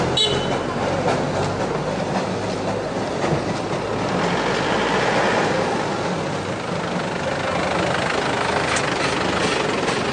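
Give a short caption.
A steady rushing hiss close beside a Darjeeling Himalayan Railway B-class steam locomotive.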